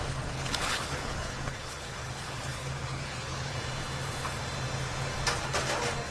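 Steady low hum of background machinery, with a few brief rustles of paper being handled about half a second in and again near the end.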